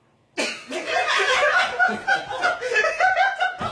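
People laughing: the laughter breaks out suddenly about half a second in and carries on without a break.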